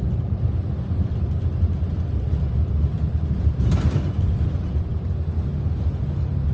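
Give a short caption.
Transit bus running on the road, heard from inside near the front: a steady low engine drone with road noise, its pitch shifting as the bus changes speed.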